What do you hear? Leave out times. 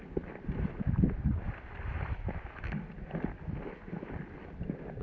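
Footsteps crunching and knocking irregularly on a rocky mountain path, with wind gusting over the microphone.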